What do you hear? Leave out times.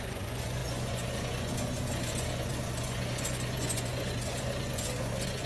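John Deere tractor's diesel engine running steadily while the tractor drives over a rough rocky road, heard close from the driver's seat.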